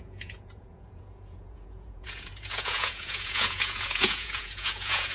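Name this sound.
tissue paper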